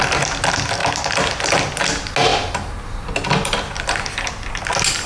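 Hand screwdriver tightening down the adjuster screws on a Lee bench plate's locking plates, which clamp the press in place: a run of irregular small clicks and taps, with one louder knock about two seconds in.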